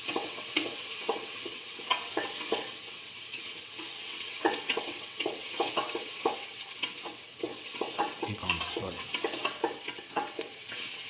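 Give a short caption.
Shallot pieces sizzling in hot oil in a stainless steel pan, being stirred, with a utensil repeatedly scraping and clicking against the metal.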